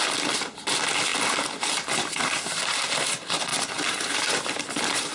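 Stiff paper wrapping crinkling and rustling as it is pulled off a wooden buttstock by hand, with a brief pause a little under a second in.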